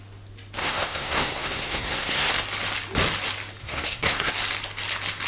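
Crinkly gift packaging being handled and crumpled, a dense crackling and rustling that starts about half a second in.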